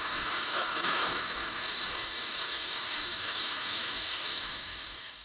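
Cutting torch hissing steadily as it cuts through a steel bumper bracket welded to a truck frame, then fading out about five seconds in.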